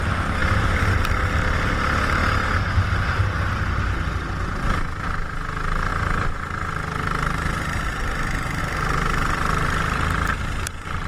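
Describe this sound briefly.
Racing kart engine running on track, its pitch rising and falling with the throttle, heard from a helmet-mounted camera. Two brief louder bumps come late on.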